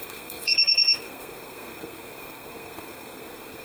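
A sharp click, then a handheld multimeter's piezo beeper gives a quick run of about five short high beeps within half a second as the test leads are shorted together in the resistance range.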